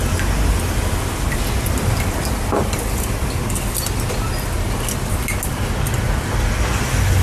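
Ceramic spoon stirring sauce in a ceramic bowl, with scattered light clinks against the bowl, over a steady low rumble.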